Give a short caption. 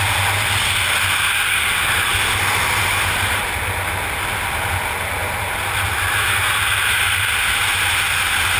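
Steady wind rushing and buffeting over a helmet camera's microphone during parachute canopy flight, a continuous noisy rush with a low rumble underneath.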